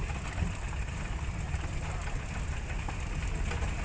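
Vehicle engine running with the rattle and crunch of tyres on a rough gravel track, heard from inside the cabin as a steady low rumble.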